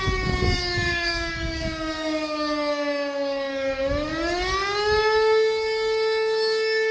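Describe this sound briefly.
Railway siren howling in a slow wail.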